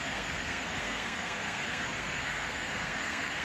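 Steady, even background hiss with no speech or distinct events, unchanging throughout.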